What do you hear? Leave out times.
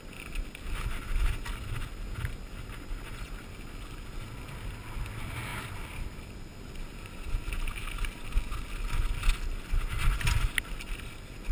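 Mountain bike descending rocky dirt singletrack, heard through a helmet-mounted GoPro: wind rumble and the rattle of the bike over rocks and ruts.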